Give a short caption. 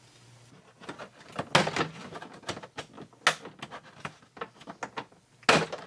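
A hand ratchet clicking in irregular bursts as bolts are worked loose.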